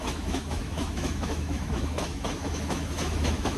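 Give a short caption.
Passenger train running along the track, heard from an open carriage window: a steady low rumble with an uneven run of sharp wheel clicks over the rails.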